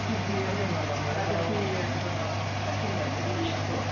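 Aquarium electromagnetic air pump humming steadily at a low pitch, with the air stone's stream of bubbles fizzing in the water.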